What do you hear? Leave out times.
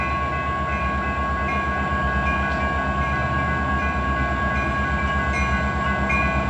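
Diesel freight locomotives approaching, their low rumble slowly growing louder, with a faint rhythmic ringing throughout.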